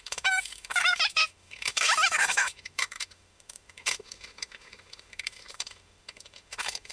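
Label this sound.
space heater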